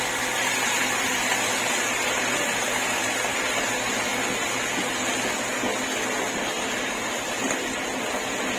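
Sautéed garlic, onion and sardines with fish sauce sizzling in a hot pan, a steady hiss.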